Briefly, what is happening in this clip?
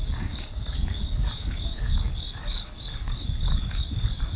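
Insects chirping in a steady, fast-pulsing high trill, over the walker's own footsteps on stone paving, heard as irregular low thuds.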